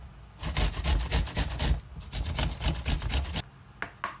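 Red onion being grated on a metal hand grater: a run of quick rasping strokes, about four a second, followed near the end by a short run of sharp taps.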